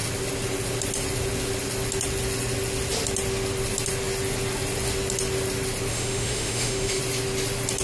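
Sparse clicks of a computer mouse and keyboard during computer drafting: about six short, sharp clicks, each a quick double, a second or so apart, over a steady low electrical hum.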